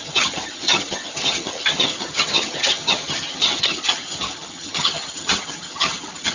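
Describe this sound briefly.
Old Ruston Hornsby stationary engine running with belts driving a grain mill: sharp irregular clicks and knocks over a steady hiss.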